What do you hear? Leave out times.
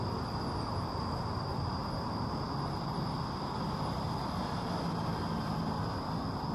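Insects in the trees keeping up one steady, high, unbroken drone, over a low, even background rumble.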